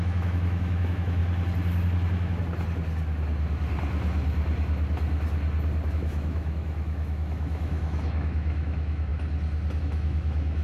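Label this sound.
diesel locomotive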